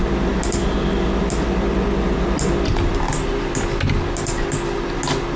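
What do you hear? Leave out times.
Computer keyboard keys and mouse buttons clicking in scattered single strokes and short runs as Blender shortcuts are entered, over a steady low hum.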